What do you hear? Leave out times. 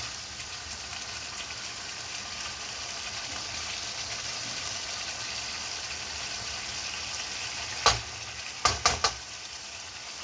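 Potato curry sizzling and bubbling in a pan, with a wooden spoon stirring and knocking against the pan now and then.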